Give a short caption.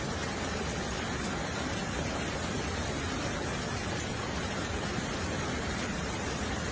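Loud, steady noise of a severe hailstorm: strong wind driving hail and heavy rain.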